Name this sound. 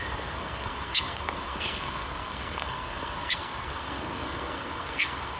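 bird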